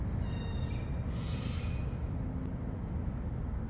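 Steady low rumble of city street traffic. About half a second in there is a brief high-pitched squeal, followed by a short hiss.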